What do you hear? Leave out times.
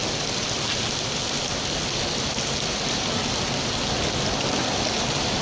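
Steady rain hiss, with a low steady hum underneath and a few faint ticks.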